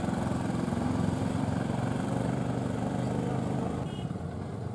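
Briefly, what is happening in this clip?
Small auto-rickshaw engines running steadily as passenger-laden three-wheelers labour round a sharp bend, mixed with the running of passing vehicles.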